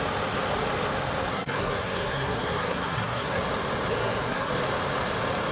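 Crane truck's engine idling steadily, a constant low rumble, with a momentary dropout just under one and a half seconds in.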